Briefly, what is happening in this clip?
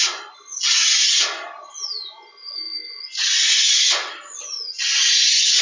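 Homemade spray gun, built from an insecticide pump sprayer and fed by an air compressor, spraying a coat of varnish in five short hissing bursts. A brief falling whistle follows most bursts.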